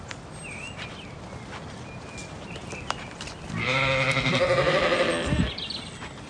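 A Zwartbles sheep giving one long, wavering bleat of about two seconds, a little past the middle.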